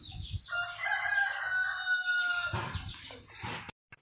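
A rooster crowing: one long call of about two seconds that falls slightly in pitch near its end.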